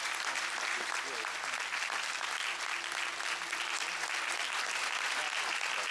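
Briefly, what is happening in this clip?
Large audience applauding: a steady wash of clapping.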